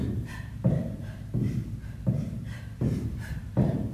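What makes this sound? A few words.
footsteps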